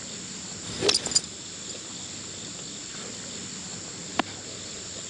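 A golf club striking a teed ball, a sharp crack about half a second in, over steady insect chirping; a single short click follows later.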